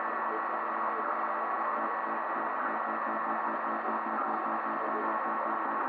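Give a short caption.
Desktop 3D printer running mid-print: a steady fan whir with a constant hum of several tones through it.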